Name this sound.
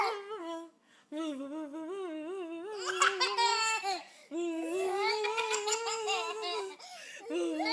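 child laughing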